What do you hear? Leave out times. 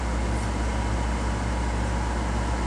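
Steady low machine hum with a few faint steady tones above it, unchanging throughout.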